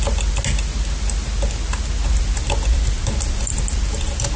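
Light metallic tapping and ticking of a flag pick on the pins of a Kale 164 BNE brass dimple-lock cylinder, with two sharper clicks in the first second and faint irregular ticks after. The lock's tight tolerances give almost no feel, so the pins are tapped slowly until they set on their own.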